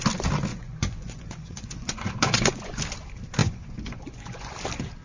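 Sea water slapping and splashing against the side of a fishing boat, with irregular sharp splashes and knocks over a low steady hum.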